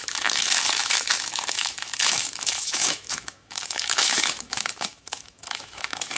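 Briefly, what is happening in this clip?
Foil wrapper of a Topps Platinum football card pack being torn open and crinkled as the cards are pulled out.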